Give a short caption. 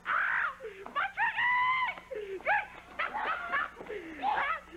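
A person screaming over and over.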